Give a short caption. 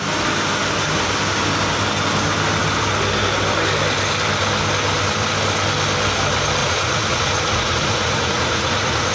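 Belt-driven three-piston high-pressure car-wash pump and its 3 HP single-phase induction motor running steadily: a constant hum with a hiss over it.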